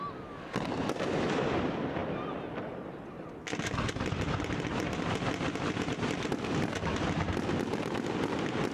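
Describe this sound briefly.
Fireworks display.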